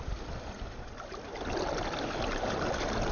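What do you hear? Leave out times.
Wind buffeting the microphone and water rushing and slapping against the hulls of a Hobie Adventure Island sailing trimaran moving fast in strong wind.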